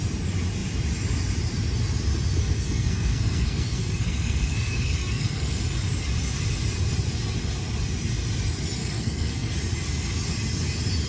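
Freight train passing: a steady, loud rumble that holds even throughout.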